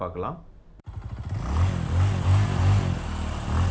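Motorcycle engine running under a broad rush of wind noise, starting abruptly about a second in, with a low, pulsing engine beat.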